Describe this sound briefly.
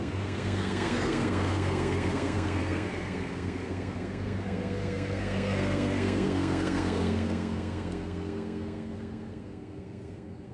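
Motor vehicles passing by on a road, engines swelling up and fading away.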